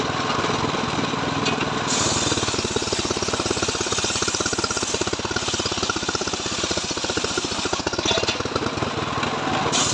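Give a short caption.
Engine-driven homemade circular saw bench ripping a mahogany log into planks. The engine drones steadily, and the blade's high hiss of cutting comes in three long passes.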